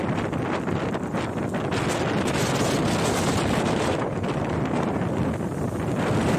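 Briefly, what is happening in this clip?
Storm wind buffeting the microphone over rough sea breaking against a seawall.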